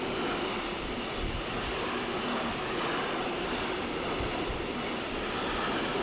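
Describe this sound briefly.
Container freight train passing close by at speed: a loud, steady rush of wheel and rail noise from the container wagons.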